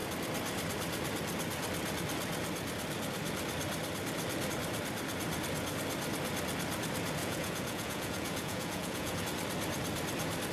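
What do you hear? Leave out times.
BQ198 automatic warp knotting machine running, a fast, steady mechanical clatter as it works along the warp, tying thread ends one after another.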